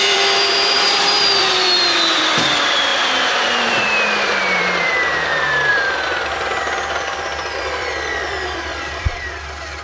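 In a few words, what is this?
chop saw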